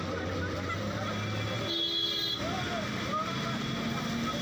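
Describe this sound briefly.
Floodwater rushing and churning through a street in a steady roar, with traffic noise, vehicle horns sounding now and then, and people's voices calling over it.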